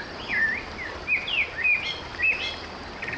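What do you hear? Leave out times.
Small birds chirping: many short, quick chirps in irregular runs over a steady faint hiss.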